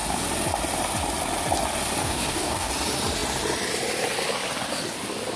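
Water gushing at full flow out of a submersible pump's 4-inch plastic delivery pipe and splashing onto the ground: a steady rushing hiss. The deeper part of the rush drops away after about four seconds, and two short clicks sound in the first two seconds.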